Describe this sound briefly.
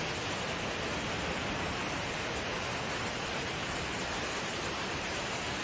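Steady, loud rush of airflow over the microphone of a camera mounted outside a C42 ultralight in flight, with no distinct engine tone standing out.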